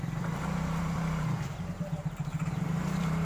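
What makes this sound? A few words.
motor scooter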